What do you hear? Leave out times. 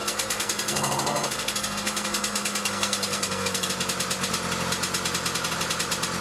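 Puch Maxi moped's 70 cc two-stroke single-cylinder engine running loud through a cheap straight chrome 'cigar' exhaust just after starting.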